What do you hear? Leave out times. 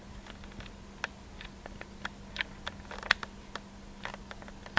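Ragdoll kittens moving about in a cardboard box and on a rug.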